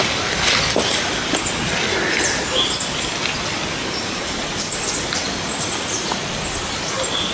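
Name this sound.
animal chirps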